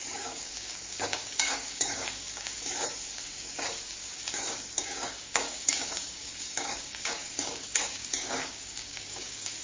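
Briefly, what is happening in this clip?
Sliced onions and green chillies sizzling as they sauté in hot oil in a non-stick kadai, with a spatula scraping and tapping against the pan again and again as they are stirred.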